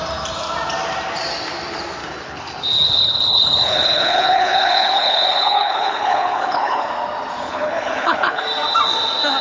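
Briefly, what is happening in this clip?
Indoor basketball game echoing in a gym hall: ball bouncing, players moving and voices.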